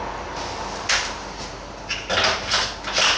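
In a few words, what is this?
plastic bottle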